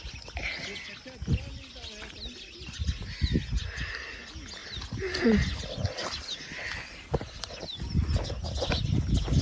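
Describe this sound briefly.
Livestock bleating calls now and then, with birds chirping and bouts of low rumble on the microphone.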